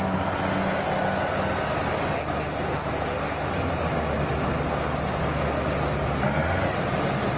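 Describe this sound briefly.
Kubota rice combine harvester running steadily under load while cutting and threshing rice.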